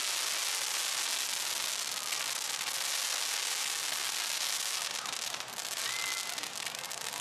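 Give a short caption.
A Roman candle barrage firework shooting a rapid stream of stars, heard as a dense continuous crackle and hiss of overlapping shots.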